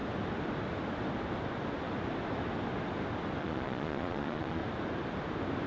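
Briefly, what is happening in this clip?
Waterfall in heavy spring flow: a steady, even rush of falling water that does not change.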